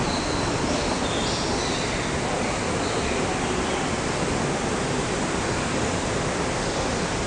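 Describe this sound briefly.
Steady rush of falling water, with a few faint high chirps now and then.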